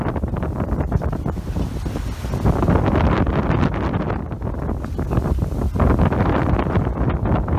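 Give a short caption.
Strong wind buffeting the microphone over the rush and splash of a sailing yacht's bow wave breaking along the hull in rough sea.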